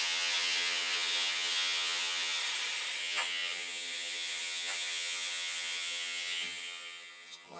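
Steam iron giving off a steady hiss of steam as it presses fabric, dying away near the end.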